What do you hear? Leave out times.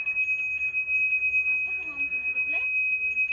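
Balinese priest's hand bell (genta) rung without pause, making one steady high ringing tone, with voices over it at times.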